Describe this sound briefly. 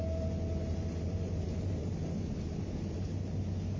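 A Volvo B7R coach's six-cylinder diesel and drivetrain heard from inside the saloon on the move: a steady low rumble with a whine that climbs slowly as the coach gathers speed.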